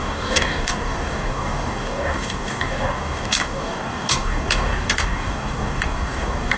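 Small metal hand tool clicking and tapping against motorcycle handlebar fittings while a handguard bolt is fitted: about a dozen light, sharp clicks, unevenly spaced.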